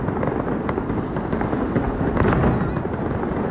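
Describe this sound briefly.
Aerial fireworks going off overhead.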